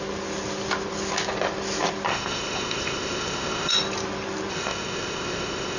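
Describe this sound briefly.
Metal spoon clinking against a glass bowl while scooping out chicken-and-vegetable filling.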